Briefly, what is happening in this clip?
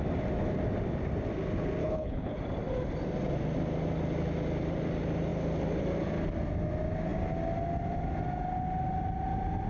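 Go-kart engine running at racing speed, its pitch dropping and climbing again and again as it slows for corners and accelerates out.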